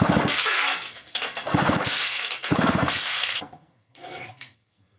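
McCulloch Pro Mac 700 two-stroke chainsaw, stored unused for seven years, being pull-started: three hard yanks on the recoil starter crank the engine over with a fast chugging, and it does not run on. A shorter, softer rattle follows about a second later.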